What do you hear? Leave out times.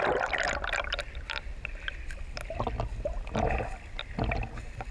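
Water sloshing and splashing against a GoPro's waterproof housing as it moves through shallow sea water and at the surface, with scattered small clicks and pops. A few louder splashes stand out.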